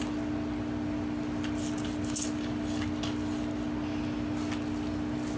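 Fillet knife slicing a snakehead fillet off the ribs on a plastic cutting board: faint scraping and a few light clicks of the blade, the sharpest about two seconds in, over a steady low hum.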